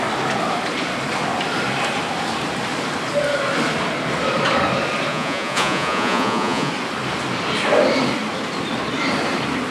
SBG, El Vilar - Granja de cerdos